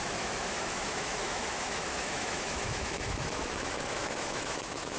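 Steady rain falling on waterlogged garden beds and puddled paths, an even hiss of many drops. A few low thumps come in the second half.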